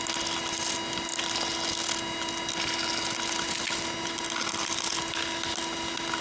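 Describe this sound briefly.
Light clicks and scrapes of a small screwdriver and fingers working screws out of a handheld oscilloscope's plastic case and circuit board.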